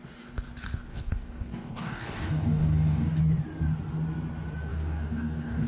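A few clicks and handling noises, then a machine motor starts about two and a half seconds in and runs with a steady low hum and a thin high whine that drops slightly and holds steady.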